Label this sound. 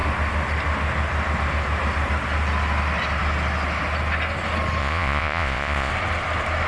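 bulldozer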